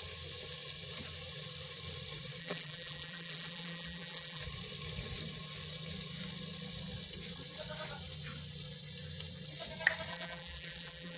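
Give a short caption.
A pot of potato and egg curry sizzling over a wood fire, a steady hiss.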